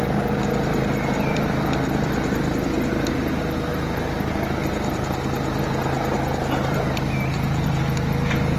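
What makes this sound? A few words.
helicopter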